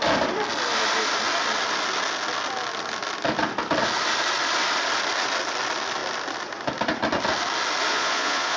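Fireworks shooting a fan of white sparking comets: a loud, steady hissing rush, with clusters of quick pops about three and a half seconds in and again about seven seconds in.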